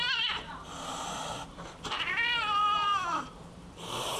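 Domestic cat giving long, drawn-out aggressive yowls at a reaching hand, with hisses in between. The second yowl drops in pitch at its end, and another hiss follows near the end: a defensive warning.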